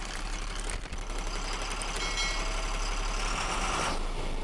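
A tractor-type diesel engine idling steadily, with a fast, even pulse.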